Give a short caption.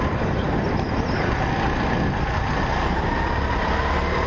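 Go-kart engine heard from onboard, its pitch rising on the straights and falling off into the corners, over a heavy low rumble.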